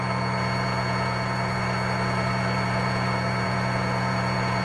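Benchtop mini drill press motor running steadily at speed, a constant hum under a high whine, spinning a tiny drill bit that is being used as a router.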